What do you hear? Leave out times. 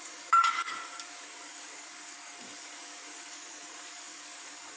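Small stainless steel bowls set down on a marble counter.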